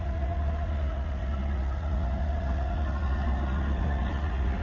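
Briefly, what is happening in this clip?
New Holland 3630 tractor's diesel engine running steadily under load while driving a Jagatjit super seeder through stubble, a low drone with a steady whine over it.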